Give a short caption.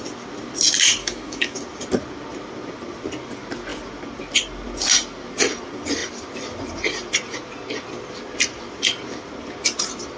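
A knife peeling a raw jicama: irregular short scrapes and snips as the blade cuts under and strips off the skin.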